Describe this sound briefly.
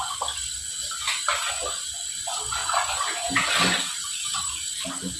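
Kitchen tap running onto a stainless-steel pressure cooker as it is rinsed in the sink, with water splashing off the pot and a few louder splashes and knocks at irregular moments.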